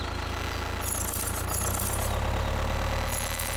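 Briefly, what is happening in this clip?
Tractor engine running steadily with a low hum and a faint rising whine, used as the soundtrack for a toy tractor.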